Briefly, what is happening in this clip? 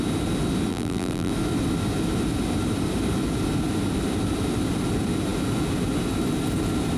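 Steady in-cabin drone of a Boeing 757-200 on approach, its Rolls-Royce RB211 turbofans and the airflow heard as a low rumble, with faint steady high-pitched whines over it.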